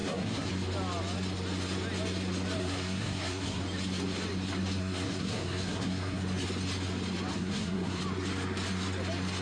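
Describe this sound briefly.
Steady engine drone with a low hum running throughout.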